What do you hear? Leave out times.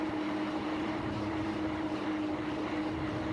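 Kawasaki Jet Ski's engine running at a steady cruising speed, a held drone that neither rises nor falls, over the rush of water under the hull.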